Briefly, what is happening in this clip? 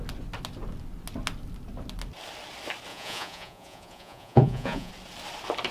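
Plastic grocery bag rustling and crinkling while food packages and a plastic container are handled on a wooden counter.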